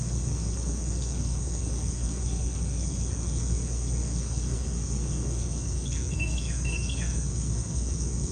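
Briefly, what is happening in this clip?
Steady high-pitched insect chorus over a low, even rumble, with short chirps a few times.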